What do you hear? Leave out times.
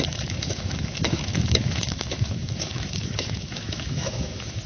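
Ready-made pani puris deep-frying in hot oil in a steel kadai: a steady sizzle full of small crackling pops, while a wire-mesh skimmer stirs them and lifts them out of the oil.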